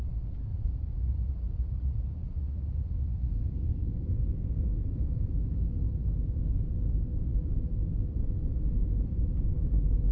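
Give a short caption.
Airbus A320 passenger cabin noise through the landing.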